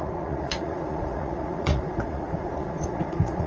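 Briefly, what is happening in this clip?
Scattered clicks and knocks of metal parts being handled and fitted together as a brushless motor's can, shaft and end cap are reassembled by hand. A steady background hum runs underneath.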